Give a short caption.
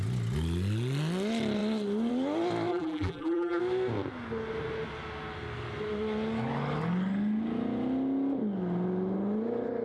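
Sports cars accelerating hard past one after another, engines revving up through the gears with rising pitches that drop at each shift.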